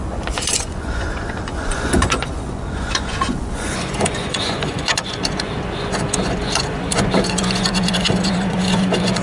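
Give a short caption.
Scattered metallic clicks and clinks as a steel drum-brake backing plate is handled and the cable through it is worked with pliers to free its retaining tabs.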